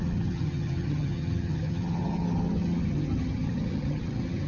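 A sports car's engine running under light throttle as the car pulls away at low speed, its note rising a little about one and a half seconds in and then easing off.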